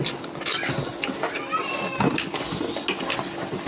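Eating by hand, close to the microphone: scattered wet clicks and smacks of lips and fingers as fufu dipped in egusi soup is eaten and the fingers are licked, over a faint steady low hum.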